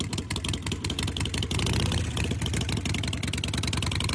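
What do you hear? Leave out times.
Harley-Davidson Sportster Iron 883 air-cooled V-twin with Vance & Hines Short Shots exhaust being started.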